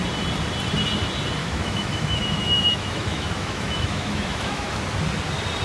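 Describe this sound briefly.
Heavy rain falling: a steady, even hiss of downpour, with faint high thin tones coming and going through it.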